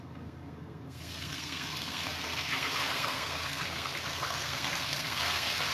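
Water and sugar going into a wok of hot oil: about a second in, a sudden loud sizzle starts as the water hits the oil, then carries on steadily as it boils up.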